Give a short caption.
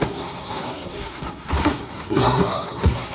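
Paper napkin and plastic wrap rustling and crinkling as they are handled, with a few soft breaths or hums in between.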